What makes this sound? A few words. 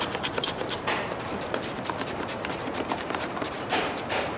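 tap water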